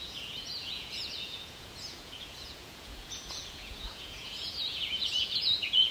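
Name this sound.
bird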